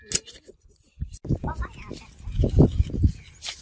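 A person's voice talking for about two seconds in the middle, with a single sharp click near the end.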